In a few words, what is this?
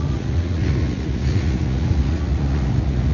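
drone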